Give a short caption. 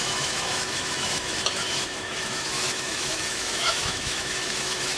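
Mixed vegetables still sizzling in a hot non-stick frying pan, a steady hiss, while a metal spoon lightly scrapes and scoops them out of the pan.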